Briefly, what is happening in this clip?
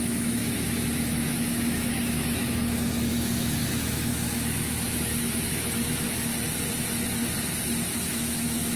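Rotexmaster tub-hopper crusher running steadily while it grinds straw: a constant hum under a loud, even hiss.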